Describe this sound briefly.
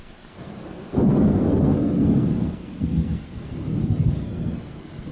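Thunder with rain.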